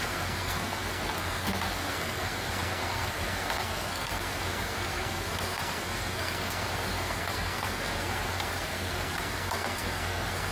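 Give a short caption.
Steady rain, with scattered drops tapping sharply and irregularly close by, over a low steady rumble.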